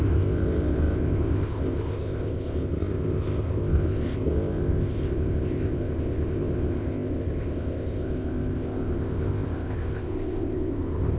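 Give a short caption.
Dirt bike engine running hard under the rider, its pitch rising and falling again and again as the throttle opens and closes through the track's corners and straights.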